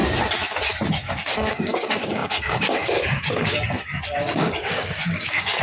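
A pug dog breathing heavily and making small noises while on a leash, with a couple of sharp knocks, the first just after the start and the second about three seconds in.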